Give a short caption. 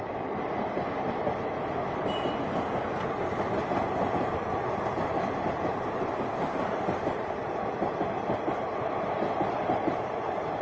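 ICF passenger coaches rolling past on the track.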